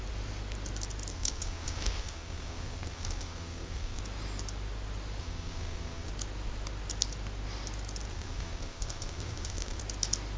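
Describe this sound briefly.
Computer keyboard keys clicking in irregular runs as code is typed, over a steady low hum.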